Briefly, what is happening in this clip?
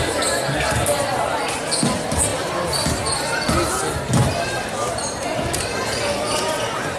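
Basketball game in a gym.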